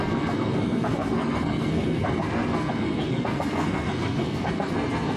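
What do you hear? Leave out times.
Covered hopper cars of a CN potash freight train rolling past: a steady rumble with a quick clickety-clack of wheels over the rail joints.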